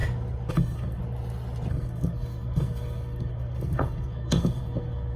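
Wooden spatula stirring chopped vegetables and pork in a stainless steel skillet, with several sharp knocks of the spatula against the pan, over a steady low hum.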